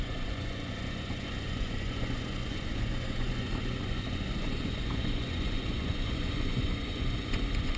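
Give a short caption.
Dirt bike engine running steadily at low revs, heard from the rider's own bike, with scattered clicks and rattles as it rolls over a cobblestone road.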